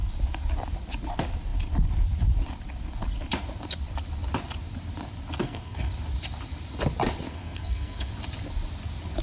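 Close-up chewing and crunching of raw vegetables and green papaya salad, with irregular crisp crunches and clicks.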